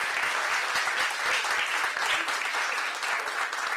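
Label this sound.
applause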